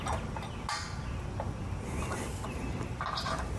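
A few light metallic clicks as steel star washers and bolts are handled and fitted under a trailer jack's mounting flange on the camper tongue. A steady high hiss comes in about halfway through.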